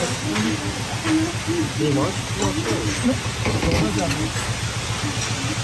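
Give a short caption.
Indistinct background talk, quieter than the speech around it, over a steady low hum.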